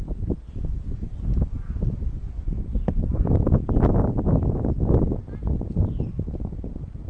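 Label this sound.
air hiss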